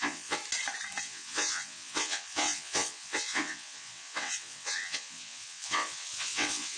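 Onion, green chillies, cumin and coriander seeds sizzling as they fry in oil in a pan. Frequent sharp scrapes and knocks come at an irregular pace as they are stirred.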